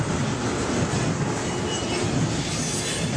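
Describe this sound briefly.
Double-stack intermodal container freight train rolling past, its wheels and cars on the rails making a steady, loud running noise.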